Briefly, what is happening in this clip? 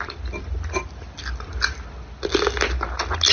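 Close-up eating sounds: crunchy bites and chewing of a raw cucumber, with wet mouth clicks.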